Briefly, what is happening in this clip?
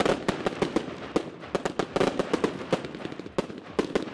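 Aerial fireworks shooting and bursting, with crackling stars.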